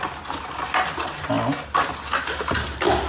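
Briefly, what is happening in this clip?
A cardboard box and a plastic bag being handled while rubber scooter handlebar grips are unpacked: a string of rustles, crinkles and light knocks.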